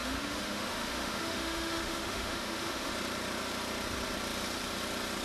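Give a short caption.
Honda-engined gas pressure washer running steadily under load, with high-pressure water hissing out of a Ryobi 15-inch surface cleaner's spinning spray bar onto concrete.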